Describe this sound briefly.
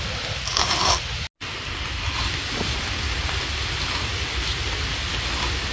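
Hand wood auger with a 25 mm bit being twisted into a thick log slice, scraping and crunching in short bursts as it cuts the wood.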